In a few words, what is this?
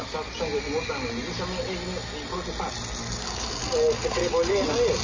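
people talking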